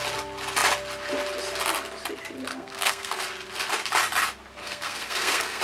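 Wrapping paper crinkling and rustling in repeated bursts as it is handled and crumpled by hand, with faint held tones underneath.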